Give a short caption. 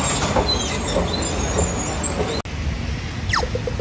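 City street noise: passing traffic and a steady low rumble.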